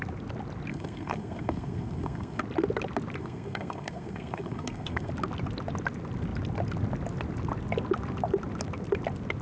WATRMisc glacier melting and trickling through some rocks TK SASSMKH8020
Ice melting and trickling through some rocks at the edge of a glacier. At the end there is some rockfall happening in the distance.
Microphones: Sennheiser MKH 8020 in SASS
Recorder: Zaxcom Maxx